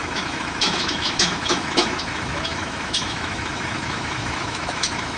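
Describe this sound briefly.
An engine idling steadily.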